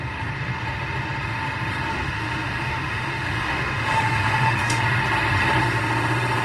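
Steady mechanical hum, a low drone with a higher whine above it, getting a little louder about four seconds in.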